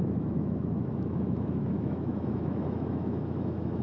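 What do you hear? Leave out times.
Motorcycle engine running steadily while riding along a road.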